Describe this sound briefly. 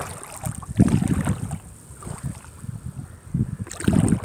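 Gusty wind buffeting the phone's microphone in irregular rumbles, with shallow seawater washing softly over sand; a few stronger hissing swells come and go.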